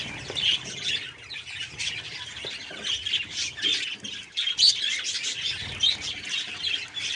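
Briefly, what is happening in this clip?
A flock of budgerigars chattering and chirping continuously, with wings fluttering as birds bathe in wet grass.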